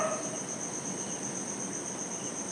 Unnamed Road, Fatrade, Cavelossim, Goa, India - 22 Sleepless tropics
Sleepless night recordings - dogs barking, cicadas etc...